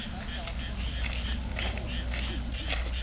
gravel path, steps, birds
last in a walking line
guardian with a cigaret and his discreet impatience
Kyōto-fu, Japan, 1 November 2014, ~16:00